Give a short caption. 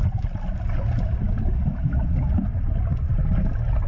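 Underwater sound picked up by a camera submerged in the sea: a low, rumbling wash of water with gurgling and scattered crackling clicks.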